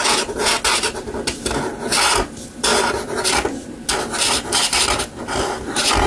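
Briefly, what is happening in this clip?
Marker pen writing cursive letters on paper.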